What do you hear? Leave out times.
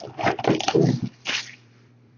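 Foil wrapper of a trading card pack crinkling and tearing as it is opened by hand.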